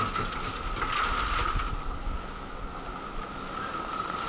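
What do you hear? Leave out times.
Hyundai Trago 25-tonne dump truck tipping its load: soil and rocks slide and tumble out of the raised bed with repeated crashes and rumbling. A steady high whine from the truck runs under it.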